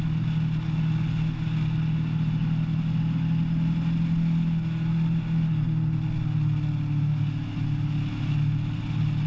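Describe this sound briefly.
Kawasaki ER-6n's parallel-twin engine running under way, heard from on the bike.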